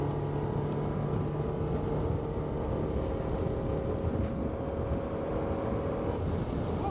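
A bass boat's Yamaha SHO 115 hp outboard motor running steadily at speed, a constant drone under the rush of wind and water.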